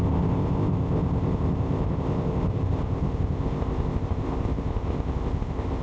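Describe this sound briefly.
Bass boat running at steady speed on its 150 hp outboard motor, a constant engine hum under a heavy rush of wind on the microphone.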